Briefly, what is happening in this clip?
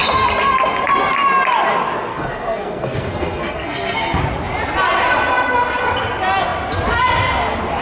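Indoor volleyball rally on a hardwood gym court: sneakers squeaking, the ball being struck, and players and spectators calling out.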